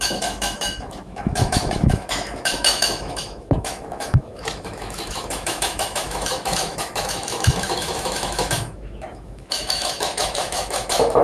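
Wire whisk beating rapidly in a glass mixing bowl: a fast, even run of clinks of the wires against the glass, with a few louder knocks and a brief pause near the end.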